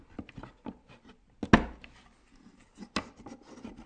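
Small wooden dowels being pushed into holes in laser-cut wooden panels: a string of light wooden clicks and knocks. The loudest knock comes about one and a half seconds in, and another sharp one comes about three seconds in.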